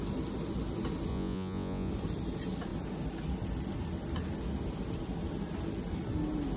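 Meat sizzling steadily on a hot round cast-iron grill plate at a Korean barbecue table.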